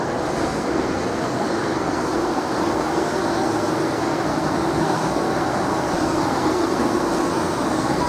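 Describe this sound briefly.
Fire brigade pump running steadily while it pumps floodwater out of a petrol station: a constant hum over a steady rushing noise.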